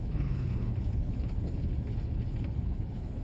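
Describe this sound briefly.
Dodge Ram Rumble Bee pickup's Hemi V8 running with a steady low hum under tyre and road noise, heard from inside the cab while driving slowly.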